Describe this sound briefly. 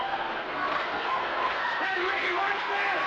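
Studio audience laughing.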